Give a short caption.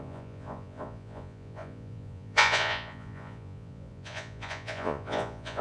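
Hand tools and small metal parts clinking and knocking against the aluminum plates of a CNC router's Z-axis carriage as it is bolted together. Irregular clicks and taps.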